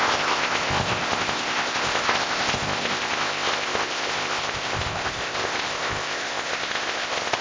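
Steady rain falling, an even hiss of dense patter that holds at the same level throughout.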